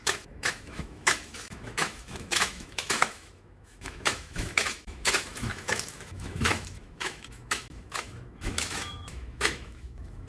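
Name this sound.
clicks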